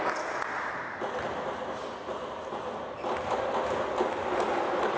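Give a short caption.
Basketball game din in a gymnasium: steady crowd and player chatter echoing in the hall, with scattered thuds of a basketball and sneakers on the court.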